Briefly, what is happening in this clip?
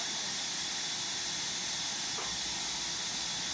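Sawmill saw running steadily, cutting wood: a loud, even, high rushing noise.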